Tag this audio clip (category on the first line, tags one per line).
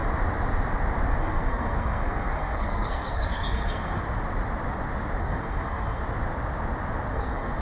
Soundscapes > Nature
natural-soundscape
field-recording
soundscape
meadow
phenological-recording
alice-holt-forest
raspberry-pi
nature